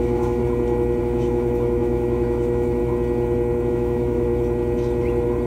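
Electric pottery wheel running at a steady speed, its motor giving a constant, even hum.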